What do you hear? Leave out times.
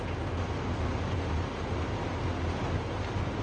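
A steady, even rushing noise with a low rumble beneath it, unchanging throughout.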